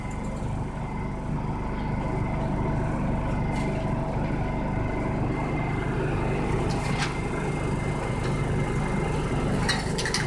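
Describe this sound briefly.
Steady low hum of street noise, with several sharp knocks and clicks from spray cans and tools handled on a spray-paint artist's work table.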